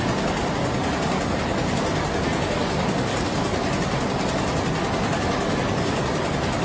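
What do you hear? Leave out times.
M370 rotary label finishing machine running with the label web feeding through its rollers: a steady, even mechanical running noise.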